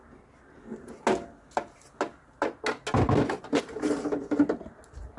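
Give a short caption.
A metal diesel air heater and its metal mounting plate being handled and set down on a bench. Scattered clicks and knocks.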